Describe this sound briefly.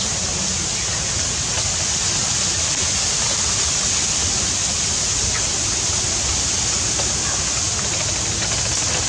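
Steady outdoor hiss with a low rumble underneath and a few faint crackles scattered through it.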